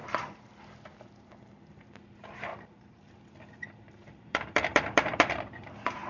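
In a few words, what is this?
spatula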